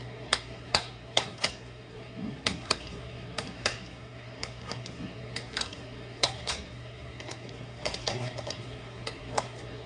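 Kitchen shears snipping cooked chicken thigh over a ceramic plate: sharp, irregular clicks of the blades snapping shut, about two a second.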